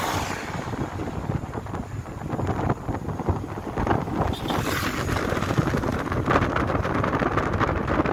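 Wind buffeting a phone's microphone from a moving vehicle, a rough, steady rush mixed with road noise, swelling briefly near the start and again about four and a half seconds in.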